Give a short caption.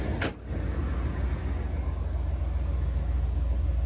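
1991 Chevrolet C10 (C1500) pickup's factory V8 running: idling under the open hood.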